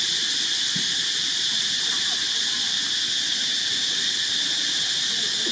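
Steady high-pitched insect chorus, an even shrill buzz that holds at one level throughout.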